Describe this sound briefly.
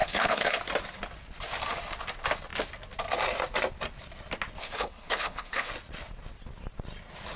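Hand tools (hoe and shovel) scraping and digging into wet volcanic sand and gravel.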